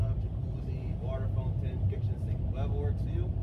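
Passenger boat's engine running with a steady low rumble, under a man talking.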